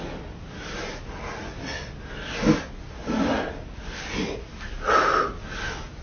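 A man breathing hard from exertion during bodyweight squats, a short puffing breath roughly every half second to second.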